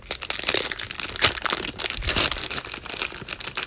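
Plastic cello wrapper of a Donruss basketball card pack being torn open and peeled back from the cards, a dense, irregular crinkling and crackling.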